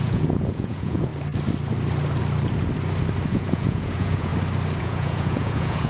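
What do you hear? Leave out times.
Boat engine running with a steady low drone, with wind on the microphone.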